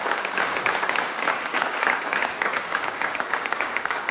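A group of people applauding, many dense hand claps that slowly thin and fade toward the end.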